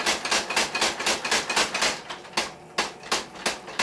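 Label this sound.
power hammer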